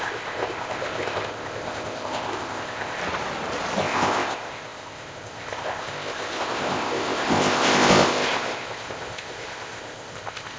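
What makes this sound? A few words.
ocean waves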